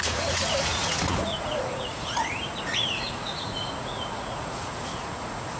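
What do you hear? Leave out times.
Birds chirping.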